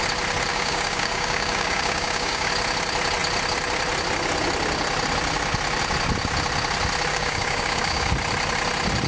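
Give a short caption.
Rear-mounted diesel engine of a highway coach bus idling with the engine compartment open.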